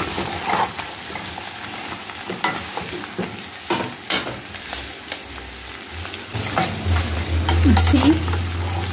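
Wooden spatula stirring battered fried chicken pieces and vegetables in a nonstick pot, with irregular scrapes and knocks against the pan over a light sizzle. A low hum joins in for the last three seconds.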